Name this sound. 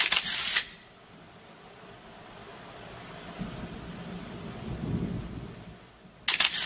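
sound effects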